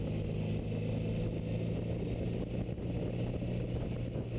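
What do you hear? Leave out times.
BMW R75 air-cooled boxer twin running steadily at cruising speed under light throttle, heard from the bike with wind and road noise.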